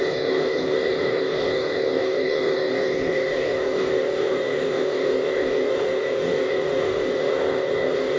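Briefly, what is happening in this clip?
Sevylor 12V dual-cylinder high-pressure electric air pump running steadily, inflating an inflatable kayak's side tube in its first, high-volume stage. A constant motor hum with a steady high whine over it.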